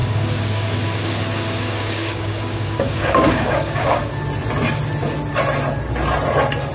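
Water poured into hot oil with fried onions and garlic in a nonstick pot, sizzling. From about two and a half seconds in, a spatula stirs and scrapes the mixture in repeated strokes.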